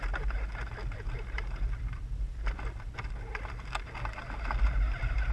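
Battery-powered toy Yamaha Raptor ride-on quad rolling over rough grass, heard through a camera mounted on the quad: a steady low rumble scattered with small rattles and knocks from bumps, with a faint steady whine toward the end.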